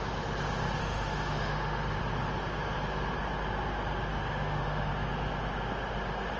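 Steady drone of a diesel train engine idling at a platform, with a high hiss that drops away about one and a half seconds in.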